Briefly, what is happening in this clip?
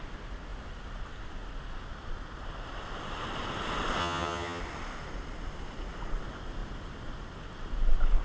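Small surf washing up a sandy beach.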